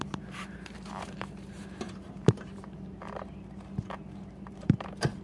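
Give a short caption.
Hands pulling the wire connectors off a scooter's ignition coil: scattered small clicks, scrapes and rustles, over a faint steady hum.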